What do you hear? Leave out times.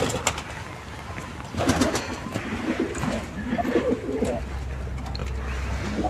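Domestic pigeons cooing, many low warbling coos overlapping one after another.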